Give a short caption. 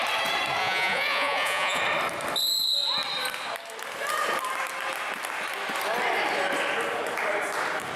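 Voices of a basketball crowd and players shouting in a gym, with a basketball bouncing on the hardwood court.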